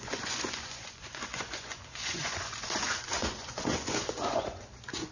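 Packaging wrap crinkling and rustling as it is pulled off a fan base, in irregular crackles that die down near the end.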